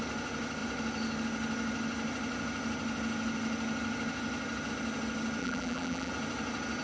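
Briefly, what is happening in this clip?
CNC milling machine's spindle running steadily at speed, a constant hum with a higher whine, while the mill turns a workpiece held in the spindle against a fixed lathe tool.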